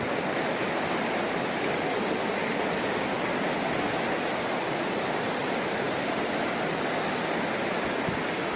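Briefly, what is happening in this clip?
Rushing river water, a steady hiss of rapids.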